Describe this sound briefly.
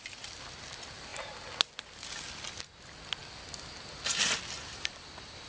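Small metal shovel scraping and scooping burning coals out of a campfire and tipping them onto gravel, over the fire's crackle. There are irregular clicks and scrapes throughout.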